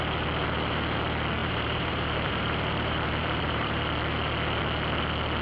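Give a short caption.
Light high-wing airplane's engine running steadily in level flight, heard from inside the cabin as an even drone with a constant hiss over it.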